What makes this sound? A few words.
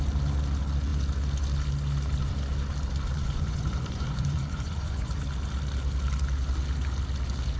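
motor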